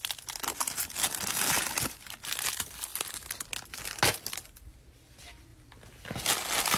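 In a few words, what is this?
handling noise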